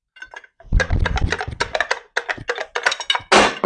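Steel tools clanking and clicking against the cast-iron harmonic balancer of a Ford 4.6L V8 as it is worked off the crankshaft nose: a rapid, uneven run of metallic clicks and knocks starting about a second in. The loudest clatter comes near the end, as the balancer comes free.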